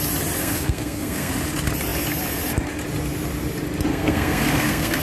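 LOIVA automatic button-attaching machine with its vibratory bowl button feeder running: a steady hum under a mechanical hiss, with bursts of higher hiss coming and going about every two seconds.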